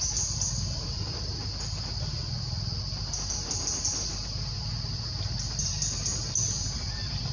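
Forest insects: a steady high-pitched drone, with runs of short high chirps every few seconds over a low rumble. A single sharp click comes about six and a half seconds in.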